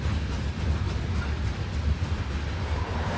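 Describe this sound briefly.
Freight train cars rolling past at steady speed: a continuous low rumble with wheels clicking rhythmically over the rail joints.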